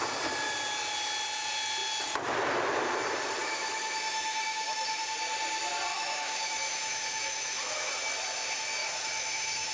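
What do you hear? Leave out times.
Steady high whine of the hydraulic power driving a Boeing 737's bucket-type thrust reverser.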